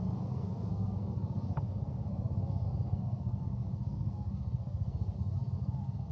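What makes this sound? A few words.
traffic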